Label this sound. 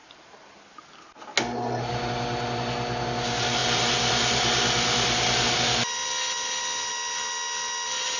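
drill press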